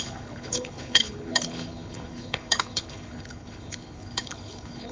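Metal spoon clinking against a ceramic bowl while tossing shredded green mango: irregular sharp clinks, about a dozen, some in quick pairs.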